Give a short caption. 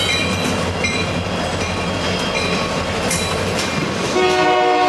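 Empty crude-oil tank cars rolling past with steady wheel clatter and clicking over rail joints. A Union Pacific SD70M diesel locomotive sounds its multi-chime air horn.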